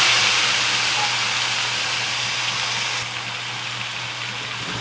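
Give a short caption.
Marinated chicken pieces hitting hot oil in a stainless steel pot.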